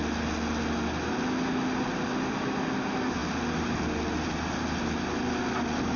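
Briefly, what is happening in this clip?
Diesel hydraulic excavator running steadily under working load, its engine and hydraulic whine stepping up and down in pitch as the boom and bucket move through the mud.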